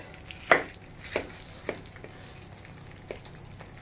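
A few light, irregular clicks and knocks of crockery and serving utensils being handled, the sharpest about three-quarters of a second in.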